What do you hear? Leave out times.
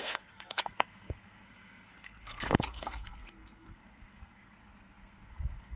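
Water splashing and dripping as a cast net is hauled in by its rope through river water.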